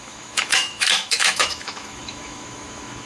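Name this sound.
rifle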